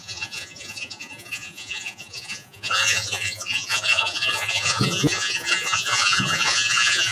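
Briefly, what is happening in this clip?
Battered bananas deep-frying in a pan of hot oil.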